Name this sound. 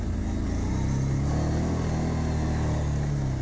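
ATV engine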